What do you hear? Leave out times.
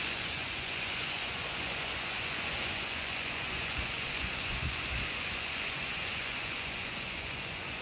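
Heavy rain pouring down steadily in a severe thunderstorm, the downpour swelling and easing slightly now and then.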